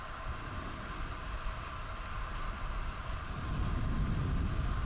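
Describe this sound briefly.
Wind buffeting a bike-mounted camera's microphone, with tyre noise on tarmac, as a road bike rides along. The noise comes in several short clips joined by abrupt cuts.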